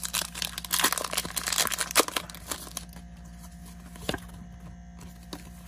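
Foil Pokémon card booster pack wrapper being torn open and crinkled: a dense run of crackling rips lasting about two and a half seconds, then a single sharp click a couple of seconds later.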